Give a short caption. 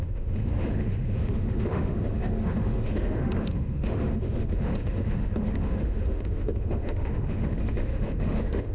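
Specialized Enduro Comp mountain bike descending a dirt trail at speed: loud, steady wind noise on the microphone over the tyres on dirt, with frequent clicks and rattles from the bike.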